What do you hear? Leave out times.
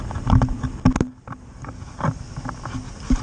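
Thumps and knocks of someone climbing into an SUV.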